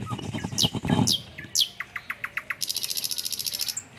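Stone roller grinding dried red chillies on an ammi grinding stone, in rough rhythmic strokes that stop about a second in. Birds call over and after it: three falling whistles, a quick run of short notes, then a fast high trill that stops near the end.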